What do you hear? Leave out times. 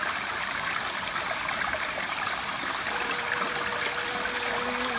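Steady rush of running water, like a stream.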